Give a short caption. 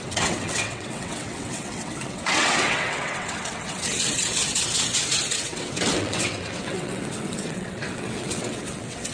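Automatic chain link (diamond mesh) fence weaving machine running: a steady motor hum under a fast, even, repeating mechanical clicking as it weaves wire mesh.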